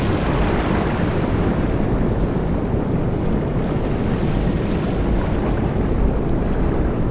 Cox's bazar is known for it's very long sea beach. This recording was made on a summer afternoon on the beach. There was no one around, it was totally empty. So you get to hear the Bay of Bengal without any interruption.